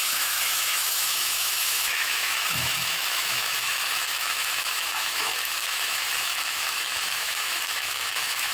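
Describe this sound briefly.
Green banana and potato pieces sizzling steadily in oil with ground spices in an iron kadai as the masala is fried down.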